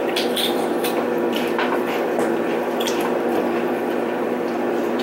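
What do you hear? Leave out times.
Close-up wet chewing and lip smacks from people eating pieces of grilled steak.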